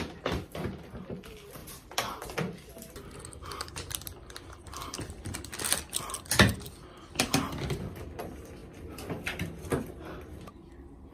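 Irregular clicks, taps and knocks of a hard-shell suitcase and a wooden coat hanger being handled close by. The loudest knock comes a little past halfway.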